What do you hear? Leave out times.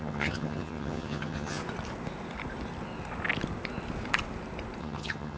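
A person eating rice and chicken curry by hand, chewing close to the microphone, with many short sharp clicks scattered through.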